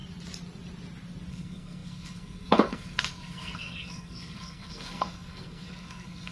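Plastic wrapping of corn-rice packets being handled and crinkled as they are opened over a bowl, with one sharp crackle about two and a half seconds in and a smaller one just after. Faint bird chirps and a low steady hum sit behind it.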